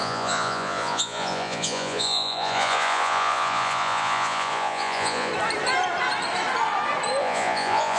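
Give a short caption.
Basketball game sound in a gymnasium: a ball bouncing on the hardwood court amid indistinct calls and chatter from players and spectators.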